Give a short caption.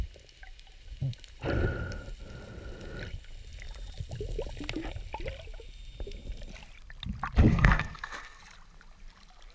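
Muffled underwater water noise around a freediver, with low rushes and knocks.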